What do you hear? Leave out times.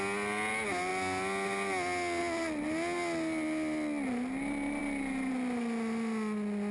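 BMW S1000RR superbike's inline-four, fitted with an Alpha Technik engine kit, at race pace on track: the engine note climbs and falls through the gears.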